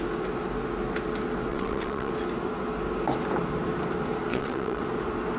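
Light plastic clicks and taps as a VW Fox instrument cluster's plastic housing is handled and turned over on a desk, the two clearest about halfway through and a second later, over a steady background hum.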